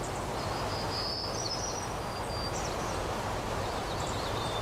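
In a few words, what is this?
bird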